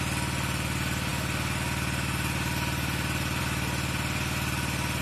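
A small engine running steadily at a constant speed, with a fast, even pulse.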